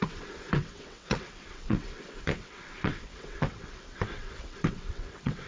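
A hiker's footsteps, steady thuds at a walking pace of a little under two steps a second.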